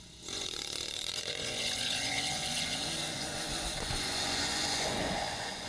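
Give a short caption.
Dirt bike engine heard from on board, revving up and backing off over and over as the rider accelerates, shifts and slows through the turns of an off-road course.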